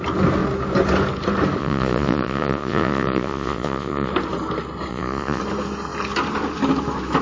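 Caterpillar hydraulic excavator's diesel engine running under load while its steel bucket scrapes through and drops rocks, with many irregular knocks and clatters of stone.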